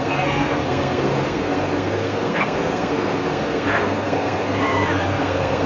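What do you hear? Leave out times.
Newborn puppies giving a few faint, high, thin squeaks while crawling in the litter, over a steady low background hum.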